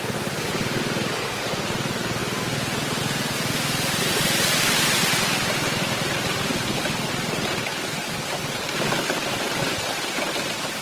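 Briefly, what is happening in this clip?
Steady rushing and sloshing of flood water churned up by wheels driving through a flooded street.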